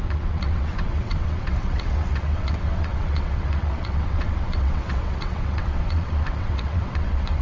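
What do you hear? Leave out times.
Inside a moving taxi: steady low rumble of engine and road.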